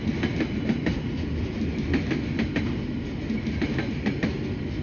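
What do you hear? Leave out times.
Freight train of container and tank-container wagons rolling past over a level crossing, the wheels clicking over rail joints and crossing frogs.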